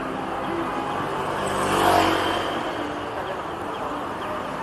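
A car passing close by on a busy city street, growing louder to a peak about two seconds in and then fading, over the steady hum of traffic.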